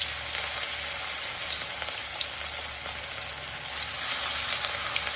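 Masala-coated rohu fish pieces sizzling in smoking-hot mustard oil as they are slipped in one by one, with small crackles; the sizzle is loudest as the first piece goes in and swells again about four seconds in as another piece is added.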